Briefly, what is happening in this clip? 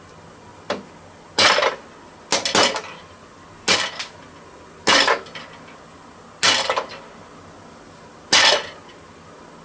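Popcorn kernels popping one at a time inside a toy light-bulb-heated popcorn popper.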